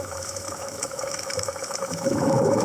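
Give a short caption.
A scuba diver breathing through a regulator underwater.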